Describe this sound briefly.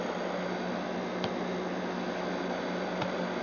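Steady hiss with a low hum, broken by several short sharp taps of a volleyball being struck during play.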